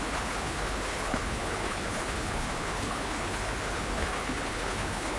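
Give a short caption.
Steady, even hiss with a faint low hum beneath it, unchanging throughout.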